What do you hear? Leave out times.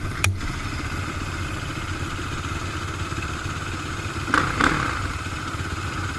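KTM dirt bike engine running while ridden.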